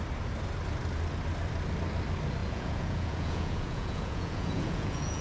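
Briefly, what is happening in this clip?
Busy street traffic: motorcycles, cars and jeepneys running and passing close by in a steady, unbroken drone.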